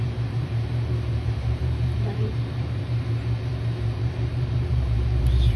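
A steady low hum runs throughout, with a faint short sound about two seconds in and a brief higher hiss just before the end.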